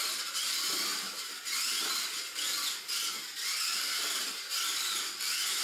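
Mini-Z 1:28-scale front-wheel-drive RC car driving fast: its small electric motor and gears give a high-pitched whine that rises and falls as the throttle is worked, with brief dips as it eases off into corners.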